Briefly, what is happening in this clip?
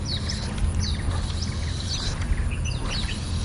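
Birds calling.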